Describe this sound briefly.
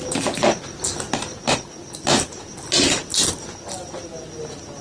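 Close-up eating sounds of a person eating biryani by hand: a scatter of short, quiet mouth clicks and smacks from chewing, with fingers mixing the rice.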